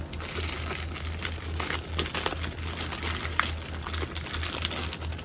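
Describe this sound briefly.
Clear plastic packaging bag crinkling and rustling as it is handled and opened.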